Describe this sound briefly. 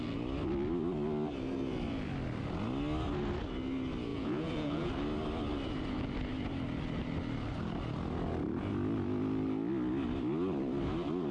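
Yamaha 450 motocross bike's four-stroke single-cylinder engine, heard from on the bike, revving up and dropping off again and again as the rider opens and closes the throttle around the track.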